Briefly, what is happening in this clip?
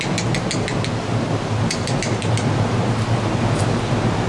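Steady rushing outdoor noise with no clear pitch.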